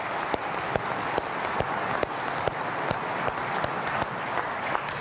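Audience applauding in a large hall, with one person's louder, evenly paced claps close to the microphone, a little over two a second.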